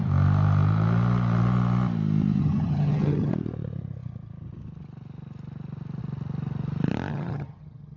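200cc pit bike engine running hard close by, then dropping in pitch and fading as the bike rides away. About six and a half seconds in it revs up sharply in one short burst, then falls off abruptly.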